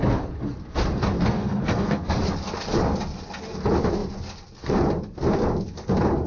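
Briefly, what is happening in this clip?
Inside the cabin of a Volvo 940 rally car: the engine running low and steady while the car rolls slowly over gravel, with irregular knocking and rattling throughout.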